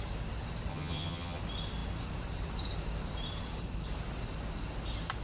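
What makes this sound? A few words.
insect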